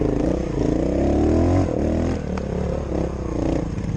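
Single-cylinder four-stroke engine of a Montesa 4RT trials motorcycle, heard up close, its revs climbing over the first two seconds, then dropping and wavering up and down as it is throttled on and off.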